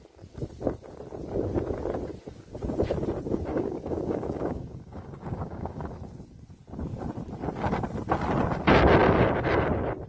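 Wind buffeting the microphone in uneven gusts, swelling and easing, loudest near the end.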